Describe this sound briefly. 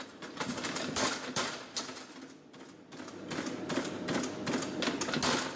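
Mechanical power hammer running, its ram pounding a hot iron collar on a forming tool in rapid repeated blows.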